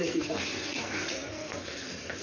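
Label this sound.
crowd chatter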